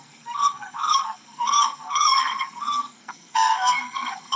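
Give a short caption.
A group of cranes calling, many short overlapping calls in quick succession.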